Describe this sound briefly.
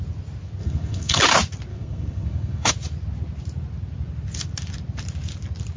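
Plastic tape being pulled off a roll and wound around a tree's root ball, in about eight short tearing pulls.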